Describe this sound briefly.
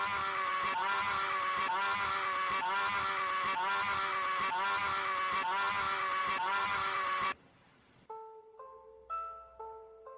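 A loud, sustained droning chord with a steady repeating pulse, from a lo-fi experimental cassette track.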